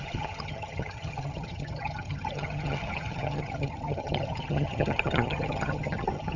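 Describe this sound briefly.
Underwater sound heard through a camera housing: scuba regulator breathing.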